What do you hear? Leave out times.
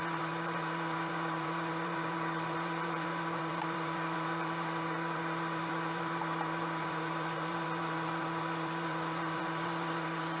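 A small electric motor in the airbrush painting setup running with a steady hum and a constant whine.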